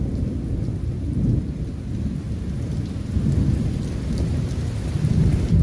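Thunder rumbling over heavy rain. The low rumble breaks in suddenly just after the start and swells to its loudest about five and a half seconds in.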